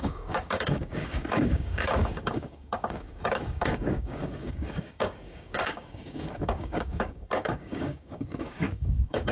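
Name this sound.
spanner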